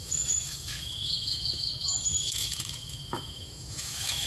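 Insects trilling in a steady, high-pitched chorus, with short, higher-pitched chirps over it and a few faint clicks.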